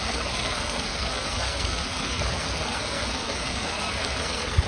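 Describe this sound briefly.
Water spouts on a pool wall pouring into a swimming pool.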